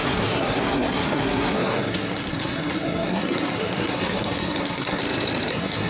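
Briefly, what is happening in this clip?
Yamaha scooter's single-cylinder engine running while riding, under a steady rush of wind and road noise.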